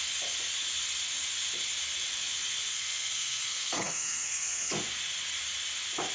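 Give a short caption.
Steam hissing steadily from a pressure cooker cooking green grams, slowly fading, with a few faint clicks.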